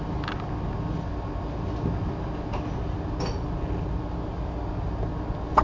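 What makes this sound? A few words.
cat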